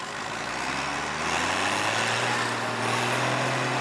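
Fendt tractor's diesel engine revving up under load at the start of a pull, its pitch rising over the first couple of seconds and then held at high revs.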